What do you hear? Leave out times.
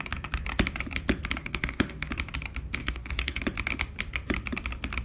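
Fast, continuous typing on a Xinmeng X87 gasket-mounted mechanical keyboard fitted with Kailh Crystal Burgundy switches: a dense stream of key clacks, broken only by a few brief pauses.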